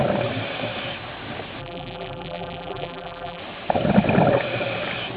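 Scuba diver breathing through a regulator underwater: a burst of exhaled bubbles, then the hiss of an inhalation, twice about four seconds apart.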